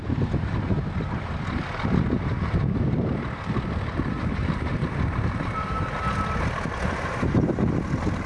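Wind buffeting the microphone over the low rumble of a small diesel locomotive and its coaches rolling past on the track. About five and a half seconds in, a thin high tone sounds for about a second.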